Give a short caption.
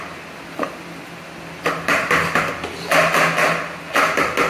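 Spoon scraping and knocking against a metal cooking pan in five short bursts with a single click between them, scraping out the thick cooked lauki barfi mixture.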